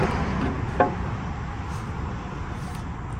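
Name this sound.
clink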